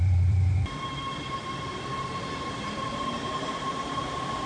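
Subway train running, a steady high-pitched whine over a rumbling ride noise. Under it, a loud low hum fills the first second before cutting off.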